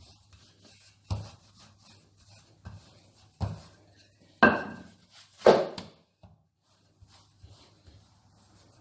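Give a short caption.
Wooden rolling pin rolling over laminated dough and knocking on a granite countertop.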